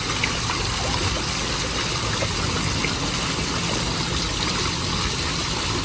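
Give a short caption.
A small rock waterfall spilling into a garden koi pond, a steady splashing trickle of water.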